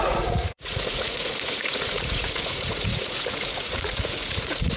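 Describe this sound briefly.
Coated chicken pieces deep-frying in a pot of hot oil: a steady crackling sizzle with scattered small pops.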